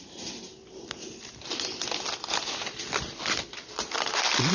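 Crinkling and rustling handling noise with scattered sharp clicks, starting after about a second and a half and growing denser, with a louder rustle and a short up-and-down call near the end.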